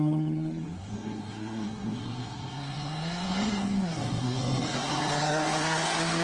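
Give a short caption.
Mitsubishi Lancer Evolution rally car engine revving hard through the gears: its pitch climbs and drops sharply at each gear change, again and again. It grows louder and fainter as the car comes near and moves away through the corners.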